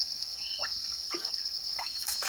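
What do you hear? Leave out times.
Several short splashes and sloshes of water as a hooked tilapia thrashes at the surface and is lifted out on a fishing line. Under them runs a steady high-pitched drone of insects.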